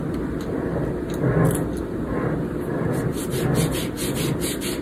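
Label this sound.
hands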